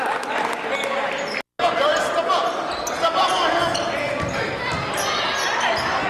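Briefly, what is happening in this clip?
Live game sound in a gymnasium: a basketball bouncing on the hardwood court amid shouting from players and spectators, all echoing in the hall.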